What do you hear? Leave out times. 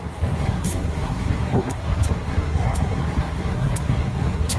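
GE U23B locomotive's V12 diesel engine running steadily, still smoking from its stack as it warms up after a cold start, with a deep even rumble and a steady whine.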